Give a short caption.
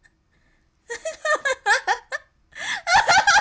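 A single voice laughing.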